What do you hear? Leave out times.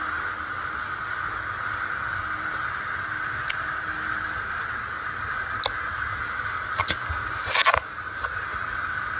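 Steady rushing of foaming water from indoor pool jets.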